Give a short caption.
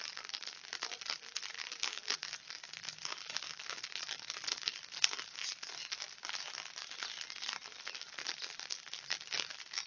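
Light rain pattering, heard as a steady crackle of many small, irregular drop clicks.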